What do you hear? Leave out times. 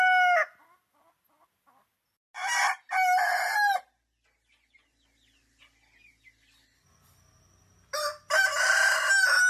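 Ayam Cemani roosters crowing, three crows in turn, each ending in a long held note.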